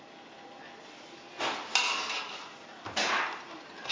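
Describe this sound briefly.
Kitchenware clattering.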